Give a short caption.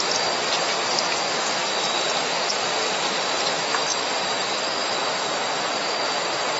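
Crickets or similar insects chirring in a steady high drone over a faint, even hiss. A few tiny clicks sound now and then.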